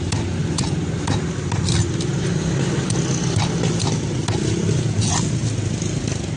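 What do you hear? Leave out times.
A large curved knife scraping scales off a big carp on a wooden chopping block: irregular sharp clicks and taps, about a dozen.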